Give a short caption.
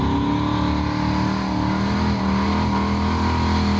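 1981 Ford F-150 pickup's engine at full throttle pulling a weight-transfer sled.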